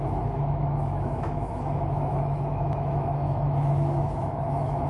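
Metro train running along an elevated track, heard from inside the carriage: a steady rumble with a constant low hum.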